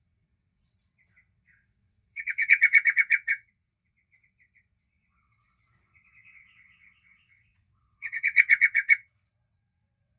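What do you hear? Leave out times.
Yellow-vented bulbul singing.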